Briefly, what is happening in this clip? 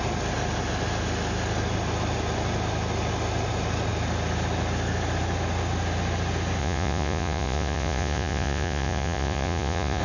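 Cessna 172's piston engine and propeller droning steadily, heard inside the cabin with air noise.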